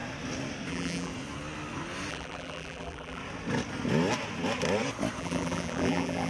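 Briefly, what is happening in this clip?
Off-road dirt bike engines revving up and down repeatedly as riders ride a ramp and hop over log obstacles, with voices in the background.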